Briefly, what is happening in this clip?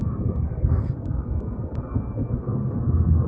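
Cabin noise inside an N700-series Nozomi shinkansen running at speed.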